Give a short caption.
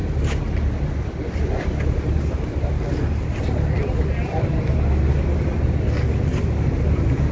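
Wind buffeting the phone's microphone: a steady, uneven low rumble, with faint voices of people nearby.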